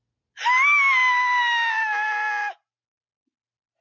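A young woman's loud, high-pitched scream, held for about two seconds. It starts about half a second in, rises briefly, then slides slowly down in pitch before cutting off.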